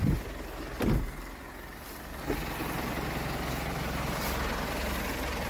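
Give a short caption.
Mitsubishi L200 pickup's engine idling with a steady low hum.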